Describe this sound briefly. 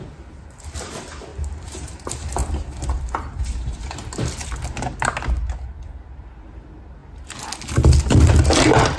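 Plastic food packaging crinkling and rustling in several stretches as grocery items are picked up, handled and set down, with a few light knocks on the hob.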